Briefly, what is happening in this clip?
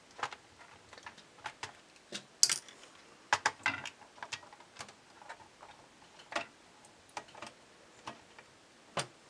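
Screws being turned out of an adding machine's circuit board and plastic case with a small hand screwdriver: scattered, irregular light clicks and ticks of the tool on the screw heads, with a few sharper clicks among them.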